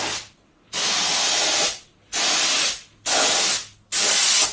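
Compressed-air spray gun spraying etch primer in short trigger pulls: a hiss that stops just after the start, then four more bursts of about half a second to a second each, with brief gaps between.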